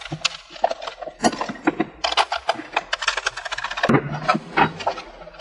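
Small metal parts of a homemade heat gun being handled and fitted together by hand, including a nut or screw turned on the fan's clamp. They make a string of clicks, scrapes and light knocks, with a sharper knock a little before the end.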